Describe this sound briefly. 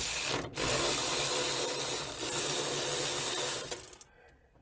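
Socket ratchet wrench working bolts loose at the parking brake lever mount of an old truck cab floor. It ratchets fast in a few bursts, with scattered single clicks and clinks of metal between them.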